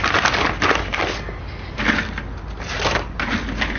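Brown paper bag rustling and dry biscuits clattering as they are taken from a glass jar and dropped into the bag, in several short bursts.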